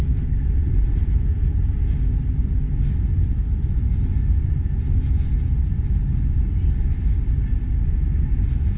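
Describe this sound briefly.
Steady low rumble of a moving train, with faint light clicks now and then.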